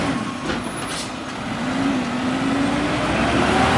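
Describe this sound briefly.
Mack side-loader garbage truck's engine revving up as its automated arm lifts and dumps a cart.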